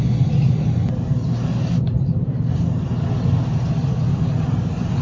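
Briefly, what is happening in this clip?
Steady low rumble of background noise.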